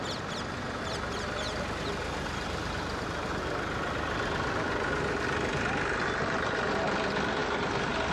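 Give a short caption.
Outdoor noise of road traffic and voices over a steady rush of water.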